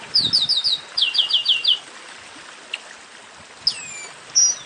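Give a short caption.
Chestnut-capped blackbirds (garibaldi) singing, several at once: short runs of quick, evenly spaced descending whistled notes, repeated again and again and overlapping, over a steady background hiss.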